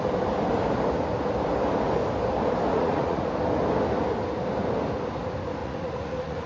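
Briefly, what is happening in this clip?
Train passing.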